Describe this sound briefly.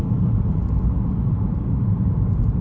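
Steady low rumble of a car driving, heard from inside the cabin: tyre and engine noise.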